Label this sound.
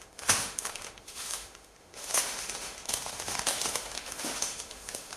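plastic packet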